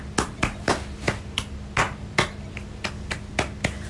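Light tapping: about fourteen short, sharp taps at an irregular pace, the loudest about one and two seconds in.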